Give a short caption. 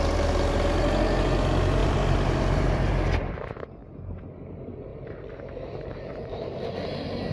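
Kubota tractor's diesel engine running steadily under load as its loader grapple lifts and carries a large log.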